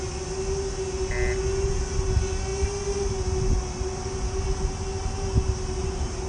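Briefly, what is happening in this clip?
Fimi Manta tiltrotor's electric motors and propellers hovering with a steady whine whose pitch wavers slightly as the motors adjust, over a low, gusty rumble of wind on the microphone.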